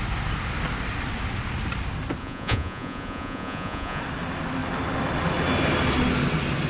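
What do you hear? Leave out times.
Street traffic with cars driving past.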